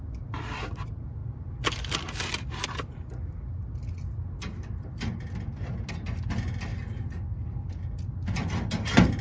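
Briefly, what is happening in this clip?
Handling noise from a metal sheet pan lined with parchment paper.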